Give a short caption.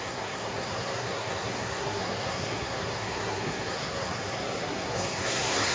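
Bosch BGS21X320 bagless canister vacuum cleaner running steadily.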